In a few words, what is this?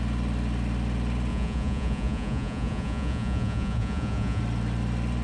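tractor engine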